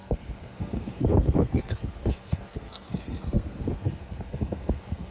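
Stainless-steel pedicure tools clinking against each other as they are handled, with irregular knocks and handling bumps; a quick run of bright metallic clinks comes about two to three and a half seconds in as the nail pick is set down and a nail nipper picked up.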